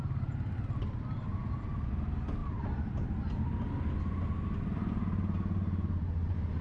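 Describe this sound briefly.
Motorcycle engines running in street traffic: a steady low engine drone, with faint voices in the mix.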